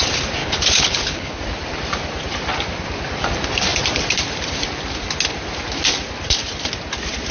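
Leaves rustling and twigs and branches cracking as someone pushes through dense brush, with several sharp snaps spread through.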